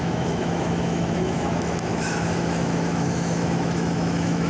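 Inside an R46 subway car: a steady mechanical hum and rumble at an even level, with a constant low drone.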